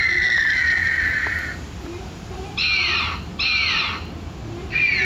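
A series of high, bird-like calls: a long call sliding down in pitch, then two short hooked calls under a second apart, then another long falling call near the end.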